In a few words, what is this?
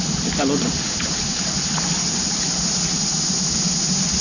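insects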